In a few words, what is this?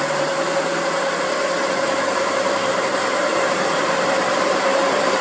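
truck engine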